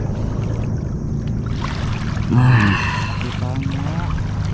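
Water sloshing and swishing around people wading waist-deep, with a brief call a little past halfway.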